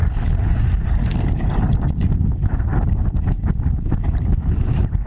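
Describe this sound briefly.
Wind buffeting the microphone of a camera mounted on a sailing dinghy, over water rushing and splashing along the hull as the boat sails fast through chop. The noise is loud and gusty, with no let-up.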